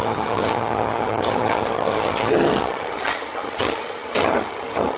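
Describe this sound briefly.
Handling noises at a door: the doorknob rattling and the door knocking as a stuffed teddy bear is hung on the knob.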